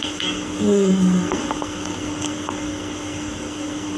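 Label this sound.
room tone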